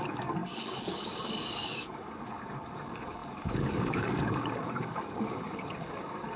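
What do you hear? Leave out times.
Scuba diver breathing through a regulator underwater, heard through the camera housing: about four slow breaths, each a rush of exhaled bubbles and a short hissing inhale.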